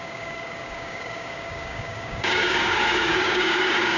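Steady machinery hum in a water treatment plant, with a faint high whine. About two and a half seconds in it steps up abruptly to a much louder, rougher hum carrying a low steady tone.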